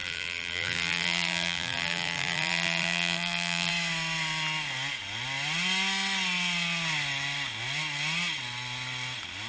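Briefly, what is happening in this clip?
Two-stroke chainsaw cutting into the base of an oak trunk, its engine pitch repeatedly dipping and recovering as the chain bites under load.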